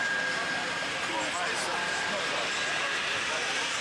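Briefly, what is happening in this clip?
Outdoor background: faint distant voices over a steady hiss, with a thin, steady high whine running through it.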